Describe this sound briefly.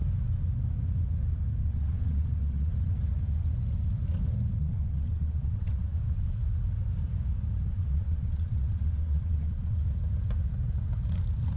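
Steady low rumble of heavy road traffic: a long column of motorcycles riding past together with cars and trucks on the avenue.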